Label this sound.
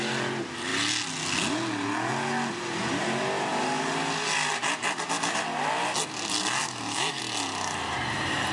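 monster truck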